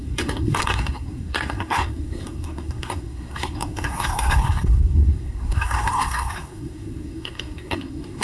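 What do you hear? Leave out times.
Plastic clicks, taps and rattles of a small toy's battery compartment being opened and handled and an AA battery pushed into its spring contacts, in many short irregular bursts.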